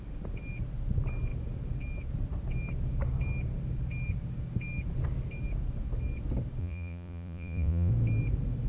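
Toyota Tacoma's reverse-gear warning chime beeping steadily inside the cab, about two short high beeps a second, as the truck sits in reverse. The engine runs low underneath and swells about seven and a half seconds in, after a click from the gear lever at the start.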